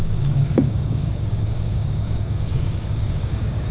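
Steady high-pitched chirring of insects, crickets or similar, with a brief low rush at the very start and a single soft thump about a second in.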